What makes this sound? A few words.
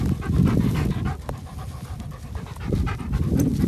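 dog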